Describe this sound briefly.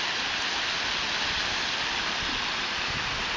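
River water rushing over rocks and through small rapids: a steady, even rush.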